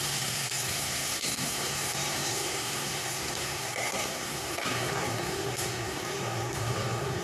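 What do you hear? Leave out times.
Chopped food sizzling in hot oil in an aluminium pressure-cooker pot while a metal spoon stirs it, scraping and knocking against the pot's sides.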